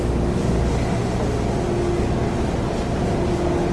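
Ride noise inside a car of an Osaka Subway 10 Series chopper-controlled electric train running underground: a steady rumble with a faint hum over it.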